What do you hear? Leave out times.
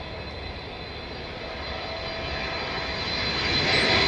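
Boeing 777-300ER twin-jet on final approach.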